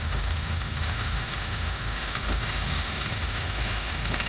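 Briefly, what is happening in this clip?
Shrimp sizzling in a non-stick frying pan as chopsticks turn them, with a few light clicks.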